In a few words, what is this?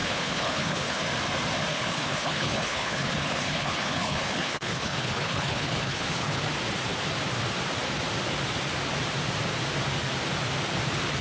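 waterfall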